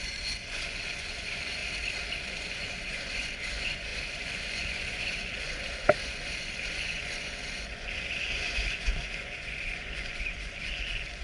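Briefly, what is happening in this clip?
Dog sled running over snow behind a six-dog team: a steady hiss and rumble from the sled gliding along the trail.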